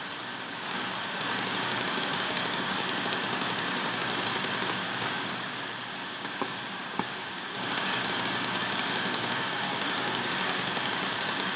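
Steady background hiss with two stretches of fast, even, faint ticking, each about four seconds long, and a few single clicks.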